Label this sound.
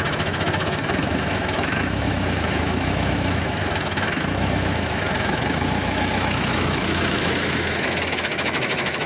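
engine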